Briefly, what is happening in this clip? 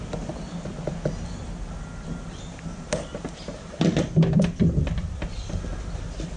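Utility knife scraping and clicking along the glued edge of a rubber fin foot pocket on a carbon fin blade, as the pocket is cut and pried away.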